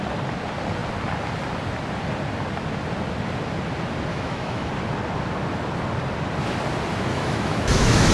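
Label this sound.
ocean waves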